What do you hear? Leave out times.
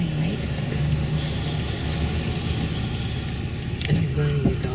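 Car cabin noise while driving: a steady low engine and road rumble, with a few light clicks and rattles inside the car.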